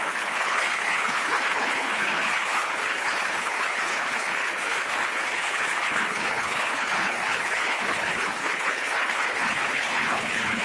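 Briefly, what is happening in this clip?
Audience applauding steadily after a string orchestra performance ends.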